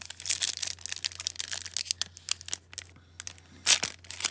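Foil wrapper of a 2009-10 Upper Deck Victory hockey card pack being torn open and crinkled by hand, in a series of crackling rips. The loudest rip comes near the end, after a brief pause.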